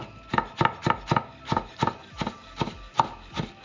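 Chef's knife dicing peeled tomato on a plastic cutting board, the blade striking the board in a steady rhythm of about three cuts a second.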